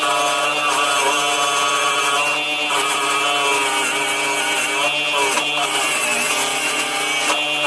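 Electric motor of a homemade bench grinder spinning an abrasive disc, running with a steady whine of several held tones that dips briefly a few times, as a steel strip is held to the disc's edge.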